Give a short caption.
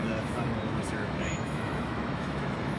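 City street noise: traffic running with a steady engine hum, and passers-by talking.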